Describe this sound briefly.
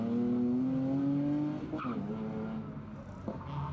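BMW E36 320i rally car's straight-six engine driven hard, the revs rising and falling over and over as it takes a stage, with tyres squealing through the corners.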